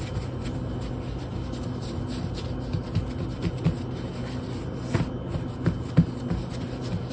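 Hands handling pizza dough on a floured countertop: faint rubbing and soft light taps, more frequent from about two and a half seconds in, over a steady low hum.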